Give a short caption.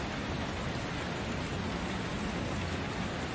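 Steady rain falling, an even, unbroken hiss.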